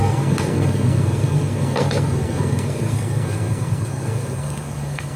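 Sharp clicks and snaps of wire and plastic sheeting being handled at a wire-mesh fence, with a louder double snap about two seconds in, over a steady low hum.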